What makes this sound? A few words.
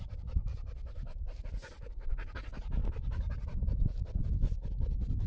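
dog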